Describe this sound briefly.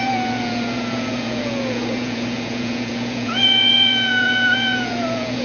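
Cat yowling.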